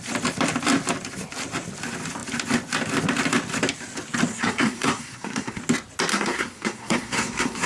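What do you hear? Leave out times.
Screwdriver turning the screws that hold down a CPU heatsink, giving irregular small clicks and light scraping.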